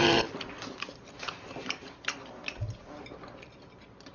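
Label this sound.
person chewing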